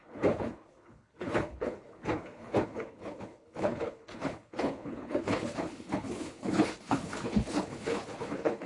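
Hoover washing machine drum turning during the prewash of a cottons 90 °C cycle, with wet laundry and water tumbling inside it in a quick, uneven run of thuds and knocks.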